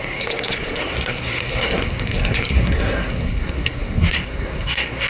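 G&G CM18 Mod1 electric airsoft rifle firing three single shots near the end, each a short sharp snap, the last two close together, with low rustling of movement before them.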